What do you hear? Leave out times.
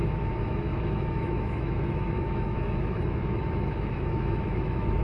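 Cabin noise of an Airbus A220-100 at takeoff thrust: its Pratt & Whitney geared turbofan engines and the airflow make a steady roar with a thin steady whine on top.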